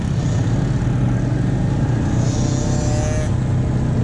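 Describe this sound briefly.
ATV engine running steadily while riding along a dirt trail, a low, even drone mixed with tyre and wind noise.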